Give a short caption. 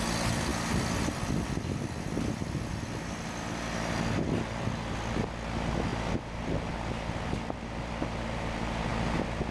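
Goodman heat pump outdoor unit in defrost: the compressor hums steadily with several fixed tones.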